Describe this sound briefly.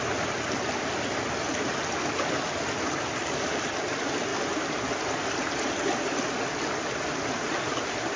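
Shallow river flowing steadily over riffles, a constant, even sound of running water.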